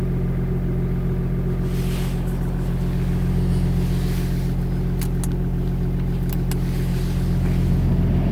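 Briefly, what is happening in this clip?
Audi A7 3.0 TDI V6 diesel idling steadily after a cold start at −11.5 °C, heard from inside the cabin.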